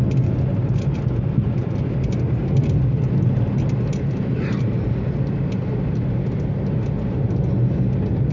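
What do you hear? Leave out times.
Steady low hum of a Hyundai car's engine and road noise heard inside the cabin while driving.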